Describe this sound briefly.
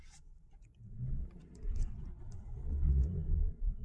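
Ford Focus SVT's 2.0-litre four-cylinder engine heard from inside the cabin, its pitch rising and falling several times.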